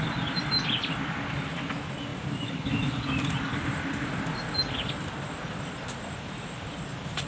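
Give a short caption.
Forest ambience.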